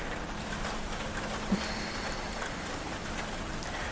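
Outdoor background noise: a steady low rumble and hiss with no distinct event, the kind of ambience from wind and distant traffic.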